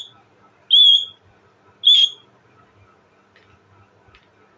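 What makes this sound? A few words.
parakeet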